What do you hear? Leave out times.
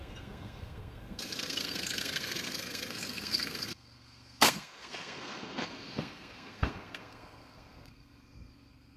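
Military hardware in a string of short cuts.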